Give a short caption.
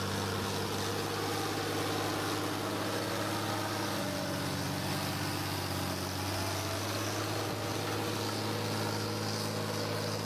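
Fendt Favorit 612 Turbo tractor's turbo diesel engine running steadily as the tractor hauls two trailers past through the mud and pulls away.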